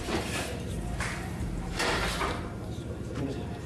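Clunks and knocks of an aluminium heat exchanger being handled and positioned against its mounting bracket behind the front bumper, with one sharper knock about two seconds in.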